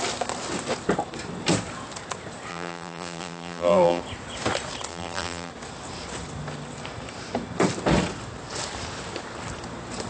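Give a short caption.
Handling noises at an SUV's open rear door as a plastic crate is lifted out.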